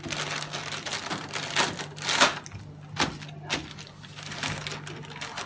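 Clear plastic zip-lock bags crinkling and rustling in irregular bursts as hands handle them and the plastic tubing inside, the loudest crackle about two and a half seconds in, over a steady low hum.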